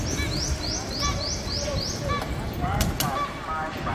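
Birds calling over the low rumble of a city street: a run of six quick, high rising chirps in the first two seconds, with a few other short calls scattered through.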